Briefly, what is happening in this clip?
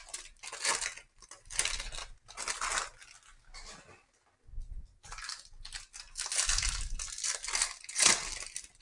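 Foil wrappers of 2021 Topps Series 1 baseball card packs being torn open and crinkled by hand, in repeated bursts with short pauses between, as cards are pulled out and stacked.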